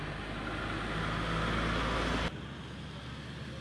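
Road traffic: a passing car's tyres and engine, growing louder, then cut off suddenly a little past halfway, leaving quieter steady traffic noise.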